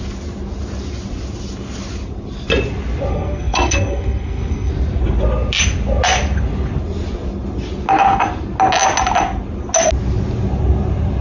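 A few separate knocks of dishes being set into a dishwasher rack, then a quick run of clinks as empty glass jars knock against each other.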